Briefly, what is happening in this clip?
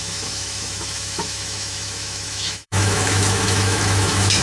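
Sambal paste of chili and tomato frying in oil in a wok, a steady sizzle.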